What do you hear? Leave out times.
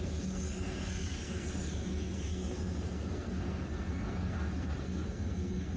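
Union Pacific mixed freight train rolling through a grade crossing.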